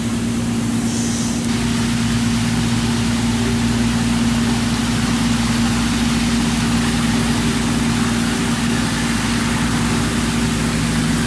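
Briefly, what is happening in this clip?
An engine or motor running steadily at one constant pitch, a continuous hum.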